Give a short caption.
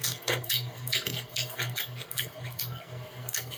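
Close-miked eating of rice and chicken curry by hand: chewing with many quick, wet mouth clicks and smacks, over a steady low hum.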